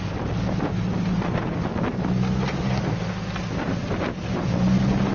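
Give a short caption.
Jeep Wrangler's 4.0-litre straight-six engine working at low revs as the Jeep crawls up a rocky hill in four-wheel drive, its note rising and falling with the throttle. Wind buffets the microphone.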